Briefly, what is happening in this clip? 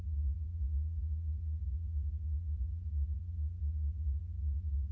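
A steady low electrical hum on the audio feed, holding at one level throughout, with no other sound.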